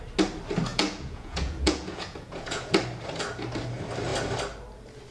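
Sharp clicks and knocks, about one a second, of thick denim being handled and guided at a domestic sewing machine, with no steady stitching run.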